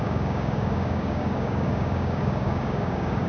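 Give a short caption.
Steady machinery hum in a dairy barn: one or more motors running without pause, with a low, even drone that holds its pitch.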